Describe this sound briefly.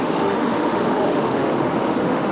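A field of NASCAR Cup Series stock cars' V8 engines running at racing speed, several engine notes overlapping and rising and falling as the cars go by.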